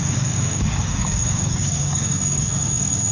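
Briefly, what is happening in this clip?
Steady high-pitched drone of insects, with a low steady hum underneath.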